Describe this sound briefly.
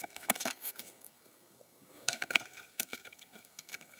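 Screwdriver turning the plastic lock fittings in the side of an IKEA Hauga drawer, tightening them onto the screws that come through: irregular small clicks and scrapes of plastic, metal and board, with some handling of the panel.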